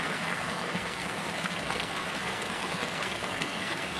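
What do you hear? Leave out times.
Shallow rocky creek flowing over and between boulders: a steady rush of running water.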